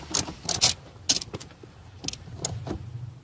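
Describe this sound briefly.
A ratcheting wrench clicking as it tightens the pinch bolt on the steering shaft's universal joint.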